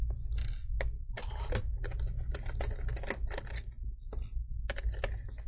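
Irregular light clicks, taps and short scrapes of a small screwdriver and fingers working the tiny screws that hold a laptop speaker in the chassis, over a steady low hum.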